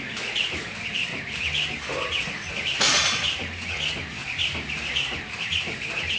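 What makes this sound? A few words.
jump rope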